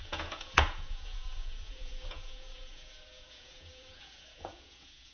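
Sharp little clicks and taps from a small screwdriver and tiny screws being handled while the bottom-panel screws of a MacBook Air are taken out. Two clicks come just under a second in, a fainter one about two seconds later, and another near the end.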